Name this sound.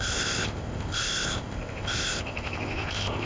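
fishing reel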